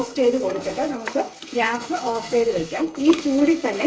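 Dry split lentils being stirred and scraped around a pan with a spatula while they dry-roast on a low flame, a rattling, scraping sound under a woman talking through much of it.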